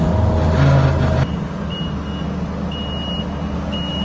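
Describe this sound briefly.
Kubota SVL75-2 compact track loader's diesel engine running while its hydraulic auger bores into red clay.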